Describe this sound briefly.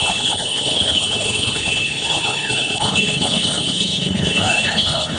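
A large crowd on motorcycles: many engines running and many voices shouting and calling over them, with a steady shrill tone above.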